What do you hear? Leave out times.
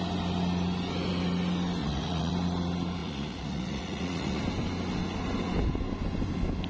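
Kubota DC-70 Plus combine harvester's diesel engine and machinery running steadily as it cuts rice, a loud, even low drone.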